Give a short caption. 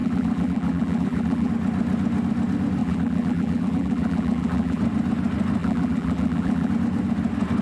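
Suzuki GS550 air-cooled inline-four engine idling steadily, with a Colortune glass spark plug fitted in one cylinder while its idle mixture is being set.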